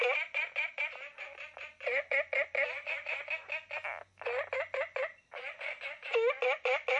綠屋民宿, 桃米里 Taiwan - Frogs chirping
Frogs chirping, Ecological pool
Zoom H2n MS+XY
Puli Township, Nantou County, Taiwan, 11 June 2015